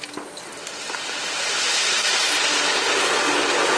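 A few sharp firework crackles, then a steady rushing hiss that grows louder from about one and a half seconds in: ground-level firework fountains burning.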